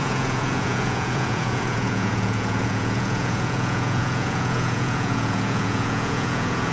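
Engine of an Argo eight-wheel amphibious ATV running steadily at an even speed while the machine travels through pond water.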